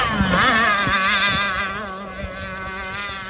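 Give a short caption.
Enforcer Stingray RC hydroplane running flat out.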